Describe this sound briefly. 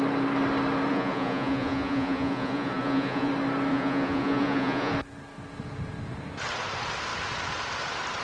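Voith tug's engines running with a steady droning hum under a loud rushing noise of wind and sea in a storm.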